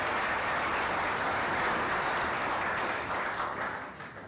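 Audience applauding loudly, the clapping dying away over the last second and a half.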